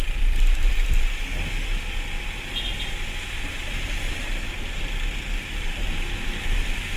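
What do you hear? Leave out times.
Motorcycle ride.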